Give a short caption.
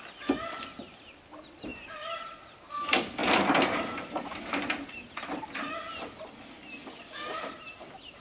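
Chickens clucking.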